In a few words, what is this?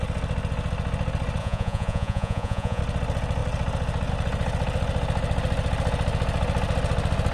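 power tiller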